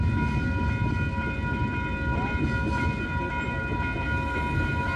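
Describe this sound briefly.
Freight train rumbling over the level crossing, easing off gradually as it clears, under several steady high-pitched tones.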